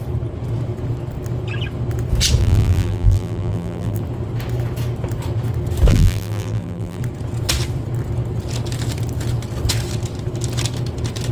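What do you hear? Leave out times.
Budgerigar aviary ambience: a steady low hum with scattered knocks and rustles, and a few faint, short budgie chirps.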